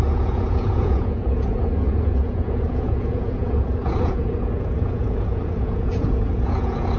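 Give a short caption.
Semi-truck's diesel engine running as the truck rolls slowly forward, heard from inside the cab.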